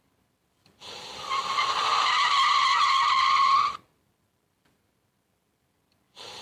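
A played-back sound clip: a sustained high screech that starts about a second in, builds up over about three seconds, and cuts off abruptly. A second similar screech starts near the end.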